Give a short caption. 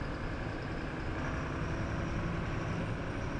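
Diesel engine of a Mercedes-Benz city bus running under way, heard from the driver's seat with road noise.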